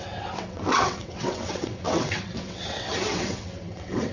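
Zip of a padded fishing rod holdall being pulled along by hand, with fabric rustling as the bag is handled, and one sharp, louder sound about a second in.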